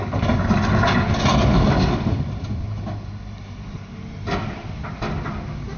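Volvo EC210 excavator's diesel engine running under load, with a loud rumbling crash of stones tipped from the bucket into the steel dump-truck bed about half a second in. Near the end come sharp clacks of rock as the bucket digs into the stone pile.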